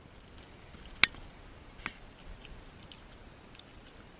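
A few sharp clicks and taps from handling the spinning rod and reel while a small chub is landed: one loud click about a second in, a softer one a moment later, then a few faint ticks over a quiet background.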